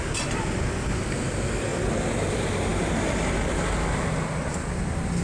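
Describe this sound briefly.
Road traffic with a vehicle engine running close by, a steady low hum over road noise.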